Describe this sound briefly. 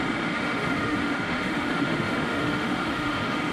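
Tour helicopter in flight heard from inside the cabin: a constant engine and rotor rumble with a steady high-pitched whine over it.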